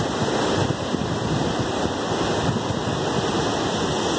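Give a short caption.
Atlantic surf breaking over rocks and foaming through the channels between them: a continuous rush of water that swells and eases slightly.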